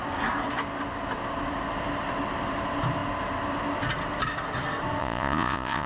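Steady hum of running press-room machinery, with light metallic clinks and rubbing as hoist fittings and hardware are handled and fitted to the drive unit, most of them in the second half.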